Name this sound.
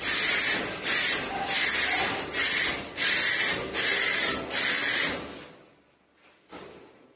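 spray can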